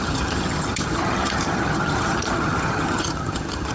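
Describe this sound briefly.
A handful of sharp plastic clicks and taps as a lip balm tube is handled, about five in all.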